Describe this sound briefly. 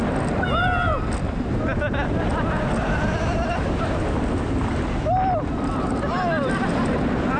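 Wind rushing over the microphone and a steady low rumble from a moving roller coaster.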